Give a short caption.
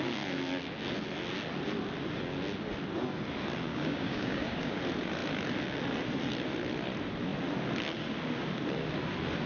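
Several four-stroke motocross bikes running hard on a supercross track, their engines revving up and down as riders accelerate, shift and back off over the jumps.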